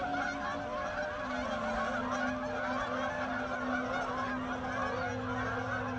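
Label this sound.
goose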